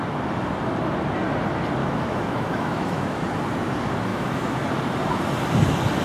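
EF66 electric locomotive hauling a container freight train slowly past, a steady rumble of the locomotive and wheels on the rails, with a low thud about five and a half seconds in.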